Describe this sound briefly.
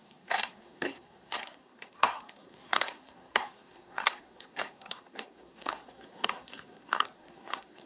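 Lumps of chalk coated in thick wet paste being bitten and chewed close to the microphone.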